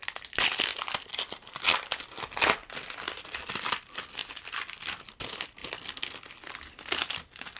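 Plastic foil wrapper of a 1994 Topps Stadium Club baseball card pack crinkling and tearing as it is pulled open by hand. The crackly rustle is irregular, with the sharpest bursts about a half, one and a half and two and a half seconds in.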